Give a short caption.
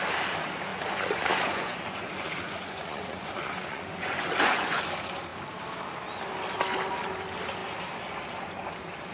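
Waterfront ambience: a steady rush of wind on the microphone and lapping water.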